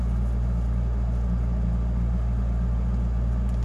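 Steady low hum, with a brief faint crackle near the end.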